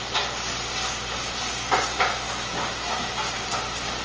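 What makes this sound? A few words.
puppy paws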